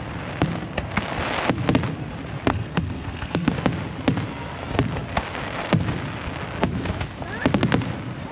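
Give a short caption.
Fireworks display in full barrage.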